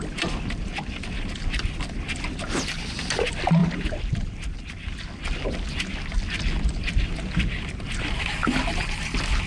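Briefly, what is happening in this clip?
Small waves lapping and sloshing against the hull of a small fishing skiff.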